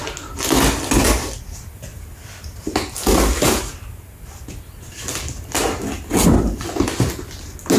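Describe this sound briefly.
Packing tape on a cardboard shipping box being slit with a knife and the cardboard flaps scraped and pulled open, in several short scratchy bouts.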